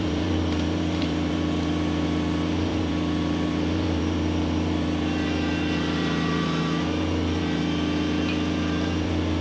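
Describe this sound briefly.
Kubota BX23S subcompact tractor's small three-cylinder diesel running steadily under load while it drags a fallen tree trunk out of the pond.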